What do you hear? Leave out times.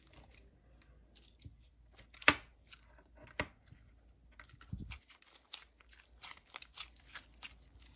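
Sticky clay slime pulled apart and kneaded by hand, clinging to the fingers: irregular wet crackles, pops and tearing sounds.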